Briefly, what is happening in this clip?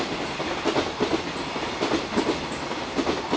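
Long freight train of container flatcars passing close by, its wheels clicking steadily over the rail joints.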